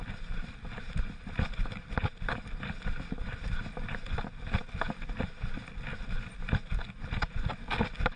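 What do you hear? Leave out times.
Handling noise from a GoPro camera strapped to a walking poodle's back: a continuous low rumble with many small knocks and rubs as the camera jostles.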